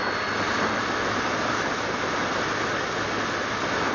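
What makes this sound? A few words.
wind noise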